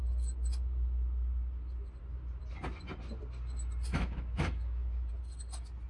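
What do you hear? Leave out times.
Several sharp metallic clinks and knocks, as of engine parts or tools being handled, over a steady low rumble.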